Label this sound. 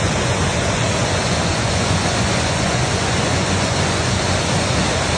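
waterfall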